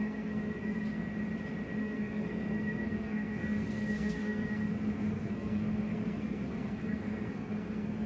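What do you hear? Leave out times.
Steady hum of a Class 345 electric train's air-conditioning and on-board equipment, heard inside the carriage while it stands at a platform.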